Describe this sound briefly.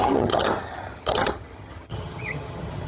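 A few scattered knocks and steps.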